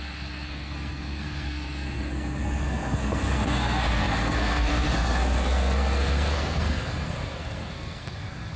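Dacia Duster 4x4's 1.5 diesel engine running as the SUV drives past, growing louder to a peak about halfway through and then fading as it moves away.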